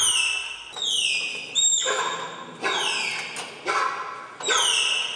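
Malayan tapir calf squealing in panic: a series of shrill, piercing calls, about one a second, each sliding down in pitch.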